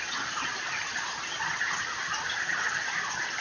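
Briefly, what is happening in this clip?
Steady rain falling, a dense even hiss speckled with many small drop ticks.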